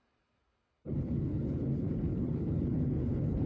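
About a second of silence, then the steady rumble of a passenger jet's cabin in flight, engine and airflow noise heard from inside the plane.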